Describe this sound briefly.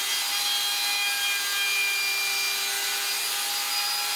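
DeWalt handheld router running steadily, its spinning bit cutting into a high-density polyethylene board: a continuous motor whine over the hiss of plastic being chipped away, with small dips in pitch as the cut loads the motor.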